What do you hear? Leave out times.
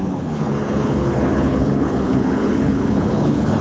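Steady road traffic with vehicle engines passing, over the wash of rain and muddy floodwater draining into a freshly unclogged street drain.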